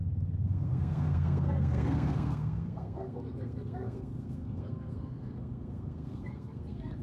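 An engine running with a low steady hum, swelling louder with a rush of noise about one and a half seconds in, then dropping away to a quieter steady hum with faint voices in the background.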